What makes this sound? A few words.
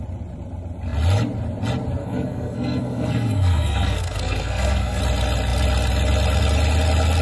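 tractor engine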